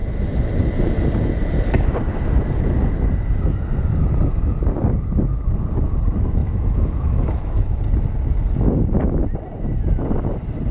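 Motorcycle being ridden along a road: its engine runs beneath a heavy, steady wind rumble on the rider's microphone, with a few short knocks from bumps in the road.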